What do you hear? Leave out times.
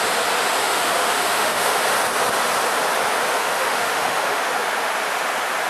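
Sea surf breaking on a sandy beach: a steady rushing wash of waves that swells and eases slowly.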